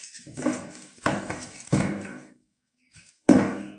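A deck of oracle cards being shuffled by hand, in about four short rustling bursts of cards flicking against each other, the last one the loudest.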